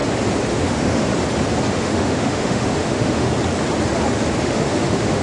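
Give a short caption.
Stream water rushing and splashing over low rock cascades between boulders: a steady, unbroken rush of white water.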